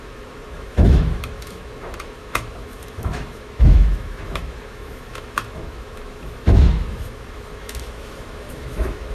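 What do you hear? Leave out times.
Scattered small clicks and ticks of a screwdriver working out the tiny screws that hold a laptop's logic board.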